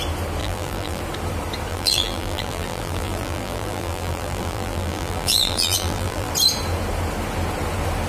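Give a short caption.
Java sparrows calling.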